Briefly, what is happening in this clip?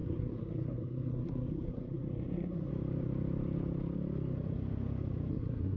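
Enduro dirt bike engine running under load on a rough forest track, its pitch rising and falling with the throttle.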